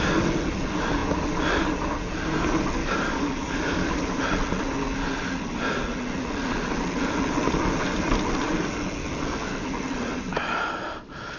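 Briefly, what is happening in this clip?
Cro-Mag hardtail mountain bike with plus tyres being ridden along a dirt trail, giving a steady rolling rumble and rattle.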